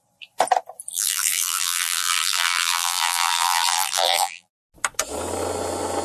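Water poured from above into the plastic tank of an ultrasonic cleaner, splashing for about three and a half seconds. A couple of clicks follow, and the cleaner starts up with a steady low hum and hiss.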